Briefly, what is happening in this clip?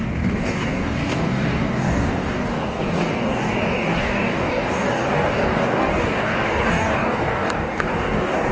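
Steady outdoor ambience of a large crowd standing quietly.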